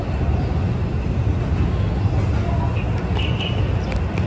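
Steady low rumble of outdoor noise, even in level throughout, with faint higher-pitched sounds near the end.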